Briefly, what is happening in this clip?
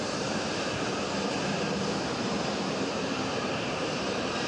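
E7 series Shinkansen train rolling slowly past into the station platform, a steady rumble of wheels on rail.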